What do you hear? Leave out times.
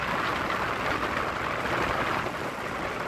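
Rushing wind and rolling wheel-on-rail noise of a moving electric train heard through an open window, a steady noisy rush whose tone changes abruptly several times.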